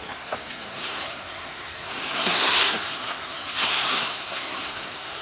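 Potato chips deep-frying in hot oil: a steady sizzle that swells louder twice around the middle, with a few faint clicks.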